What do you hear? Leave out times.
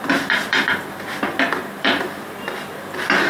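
A ridged stovetop grill pan and a plastic spatula clattering as bread slices are laid on the pan and handled.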